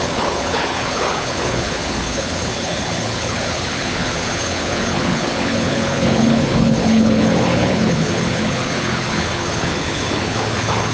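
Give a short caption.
HK450GT Pro flybarless electric RC helicopter hovering: the brushless motor whines and the main rotor blades whirr steadily, with the pitch shifting now and then as the helicopter is held in a test hover.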